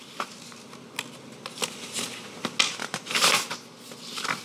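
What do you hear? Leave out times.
Paper rustling and crinkling in short, scattered bursts with small clicks, as a sealed envelope is opened and the folded verdict form inside is handled.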